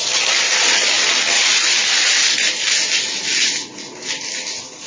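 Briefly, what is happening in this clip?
Butter paper (greaseproof paper) crinkling and rustling as it is rolled and folded by hand around a pita roll.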